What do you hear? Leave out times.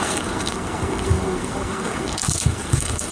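Hand food-preparation sounds: scattered small clicks and snaps of a paring knife peeling garlic cloves over a plate.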